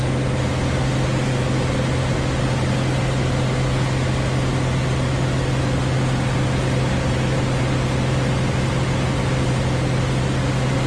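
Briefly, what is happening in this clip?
Single-engine light aircraft's piston engine and propeller heard from inside the cabin, running steadily at full power through a takeoff roll and climb-out.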